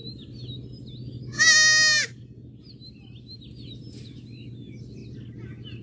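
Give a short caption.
Goat kids bleating.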